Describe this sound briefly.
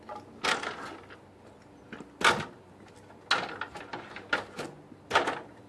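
Irregular knocks and clatters of framing work: a stepladder being moved and wood pieces being handled and set against the frame, with three louder bangs among lighter taps.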